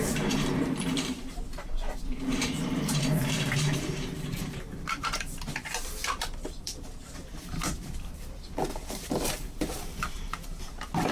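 Trading cards and plastic card holders being handled on a table: a run of light, irregular clicks, taps and rustles.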